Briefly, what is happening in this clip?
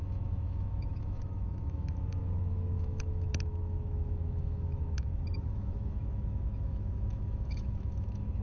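Steady low rumble of an intercity coach's engine and road noise, heard inside the cabin while it drives, with faint whining tones and scattered light clicks.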